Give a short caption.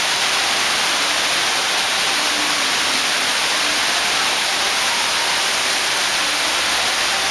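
Steady, even rush of water from a FlowRider sheet-wave machine, its thin sheet of water jetting up over the riding surface.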